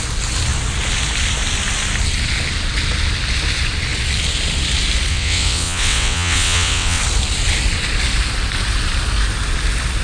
yokohama, fountain at stadium
A water fountain close to the baseball stadium. The sound of the water spraying unregular in the early morning wind and then a bigger crowd of school pupils passing by two by two.
international city scapes - social ambiences and topographic field recordings